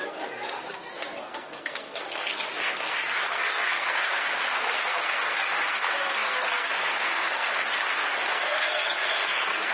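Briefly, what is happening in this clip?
Crowd of spectators applauding steadily, with voices among the clapping.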